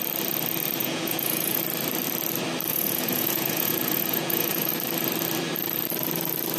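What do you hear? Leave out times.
Halo hybrid fractional laser system running during a treatment pass.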